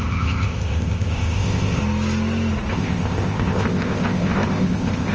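Car engine pulling hard, its pitch climbing and dropping a few times as the transmission shifts through gears, then holding a steady high pitch for the last few seconds.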